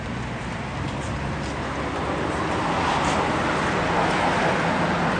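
Street traffic: a vehicle's engine and tyre noise growing steadily louder as it approaches, over a low engine rumble.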